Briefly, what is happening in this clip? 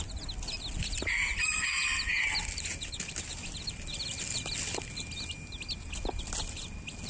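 Baby chicks peeping among dry leaves while a hen forages with them.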